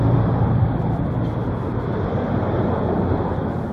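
Road traffic: cars driving past, a steady rush of tyre and engine noise with a low engine hum in the first second.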